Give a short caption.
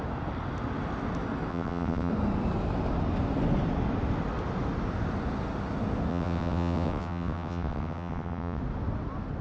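Motorhomes and camper vans driving past on a country road, their engine and tyre noise swelling as each one approaches and passes. The sound shifts abruptly a few times between passes.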